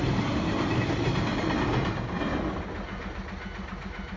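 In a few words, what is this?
freight train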